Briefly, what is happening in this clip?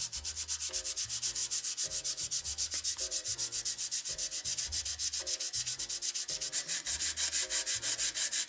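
Sandpaper on a hand sanding block scrubbed back and forth over a flat steel grinder platen in rapid, even strokes, cleaning old epoxy off the metal and roughing it up.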